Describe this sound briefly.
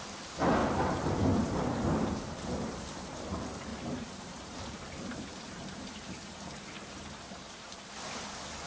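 Heavy rain falling in a steady hiss, with thunder.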